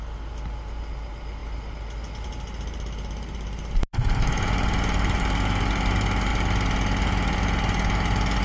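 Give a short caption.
Fire truck's engine running steadily.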